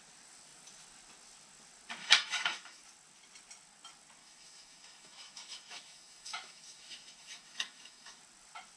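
Small metallic clicks and taps from parts of a David Brown 996 tractor's throttle linkage being handled and fitted by hand, with a short cluster of knocks about two seconds in, the loudest moment, then a few light ticks.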